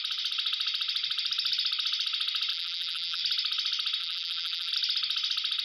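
A continuous buzzy animal trill in a songbird-training (masteran) call recording, pulsing quickly at about a dozen beats a second with no break.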